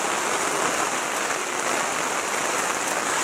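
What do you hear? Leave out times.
Heavy rain drumming steadily on a tarp overhead.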